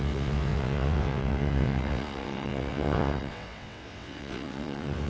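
Container freight train's wagons rolling past on the rails, steady wheel and running noise. The last wagons go by near the end.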